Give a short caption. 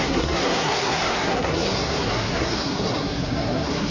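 Loud, steady rush of wind buffeting the microphone, with a high, even whir from a zip-line trolley's pulleys running along the steel cable.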